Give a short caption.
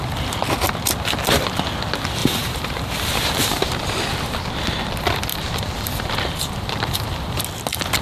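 Batoning wood with a fixed-blade survival knife.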